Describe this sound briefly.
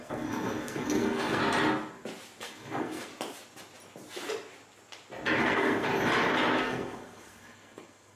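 Workshop clatter: irregular knocks, clanks and scraping as a steel work bench fitted with new casters is handled and rolled across a concrete floor.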